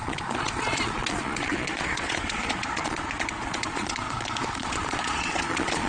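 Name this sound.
clapping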